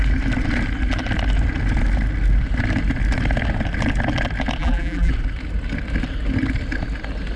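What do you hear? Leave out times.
Mountain bike riding over a bumpy dirt and grass trail, heard from a camera on the handlebars: wind rumbling on the microphone, with continual small rattles and knocks from the bike over the rough ground.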